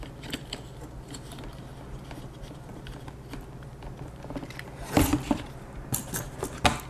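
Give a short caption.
Handling of a milled-aluminium camera gimbal.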